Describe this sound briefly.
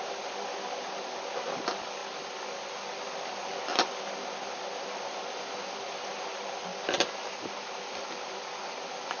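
Steady background hum and hiss with a few sharp clicks and taps from hands handling paper craft pieces.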